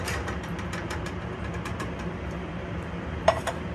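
A can of chili beans being emptied into a stainless steel stockpot: a run of light clicks and taps of metal on metal, with one louder ringing clank about three and a half seconds in, over a steady low kitchen hum.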